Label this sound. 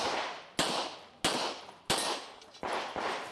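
pistol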